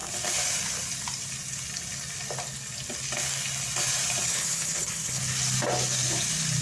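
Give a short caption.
Sliced shallots sizzling as they fry in hot oil and margarine in a metal wok, stirred with a metal spatula that scrapes and clicks against the pan.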